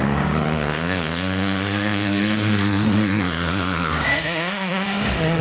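Motocross bike engines revving, their pitch rising and falling as riders accelerate and shift through the gears, with several bikes overlapping.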